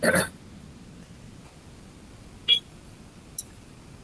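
A single short spoken "yeah" just after the start, then low background from the call, broken by a brief small sound partway through and a faint click near the end.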